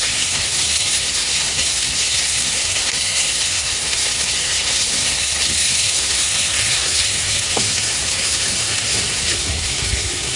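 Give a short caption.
Burger patties sizzling steadily on a Blackstone 22-inch flat-top steel griddle.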